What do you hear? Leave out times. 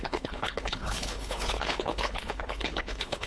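Close-miked biting, crunching and chewing of frozen ice cream bars on sticks, with their hard coating cracking and crackling as it is bitten.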